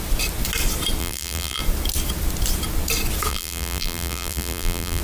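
Light, irregular clicks and clinks, about a dozen over four seconds, some with a short metallic ring, as a Hultafors Hultan hatchet's forged steel head is turned over in the hands.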